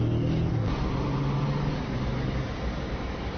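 A steady low engine rumble with a faint hum.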